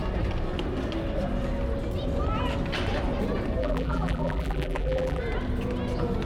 Av México s/n, Hipódromo, Cuauhtémoc, Ciudad de México, CDMX, Mexiko - Parque México
During our(katrinem and I) longer stay in Mexico City, we often visited this park